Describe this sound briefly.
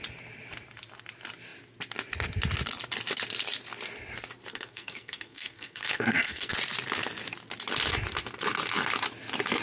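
Yu-Gi-Oh booster packs being torn open, the wrappers ripping and crinkling in several bursts.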